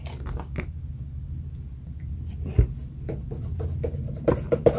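Paper picture book being handled: faint paper rustles and light taps, with a few sharper ones about three seconds in and near the end.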